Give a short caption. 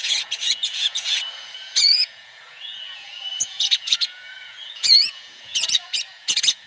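Many sogon sunbirds twittering and chirping together in rapid, overlapping high calls: an 'ombyokan' flock recording used as a lure to get a caged sogon to start singing.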